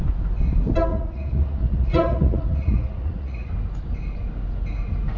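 Approaching Amtrak Pacific Surfliner train sounding two short horn blasts about a second apart, over a low rumble. A bell starts ringing repeatedly about two seconds in.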